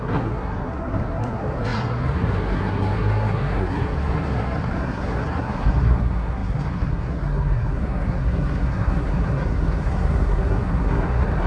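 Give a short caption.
City street traffic: car engines running and road noise.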